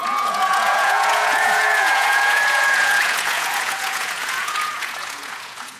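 Studio audience applauding and cheering as a performer walks on stage, with voices shouting over the clapping. It swells over the first two seconds, then fades away toward the end.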